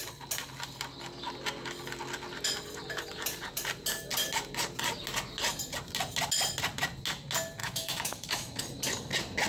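Metal spoon scraping and clicking against a plastic sieve as blended passion fruit mixture is pressed through the mesh: quick, irregular clicks and scrapes.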